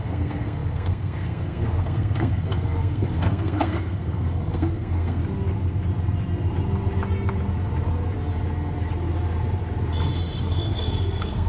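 Diesel engines of a Massey Ferguson tractor and a JCB 3DX backhoe loader running steadily while soil and stones are loaded into the tractor's trolley, with a few sharp knocks from the load. A short high-pitched beeping comes in about nine and a half seconds in.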